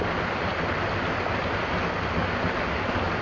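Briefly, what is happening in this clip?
Small waterfall in a rocky stream pouring steadily into a pool, a continuous rushing and splashing.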